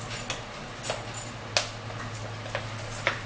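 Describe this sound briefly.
Close-up eating sounds: chewing and mouth noises with scattered clicks and taps of cups and utensils on the table, over a steady low hum.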